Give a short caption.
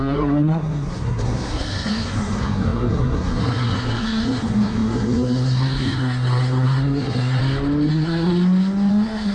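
Volvo drift car's engine revving up and falling back over and over through a tandem drift, with a steady hiss of tyres sliding on the wet track.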